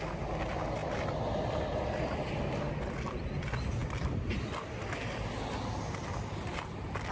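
Steady low outdoor rumble, like street noise heard while walking, with a few faint clicks and knocks.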